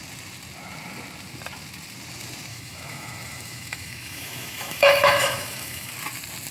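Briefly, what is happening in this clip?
Corn, peas and red pepper sizzling steadily in a sauté pan over a gas flame.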